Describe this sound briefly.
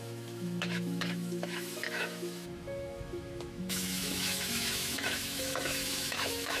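Metal spatula scraping and clicking against a steel wok during stir-frying.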